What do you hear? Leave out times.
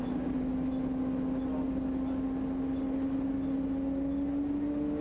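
Volvo B7TL double-decker bus running with its ZF automatic gearbox, heard inside from the upper deck: a low rumble under several whining tones that step up and down in pitch a few times as the bus pulls, changes gear and eases off.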